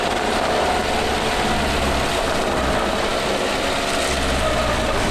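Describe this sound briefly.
Dacia Duster's 1.5 dCi diesel engine running steadily as the car drives along a snowy dirt track, over a steady hiss of tyre and wind noise.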